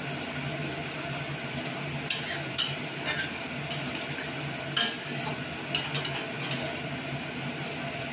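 A metal spatula stirring curry in an aluminium kadai, clinking and scraping against the pan about eight times, over a steady hiss.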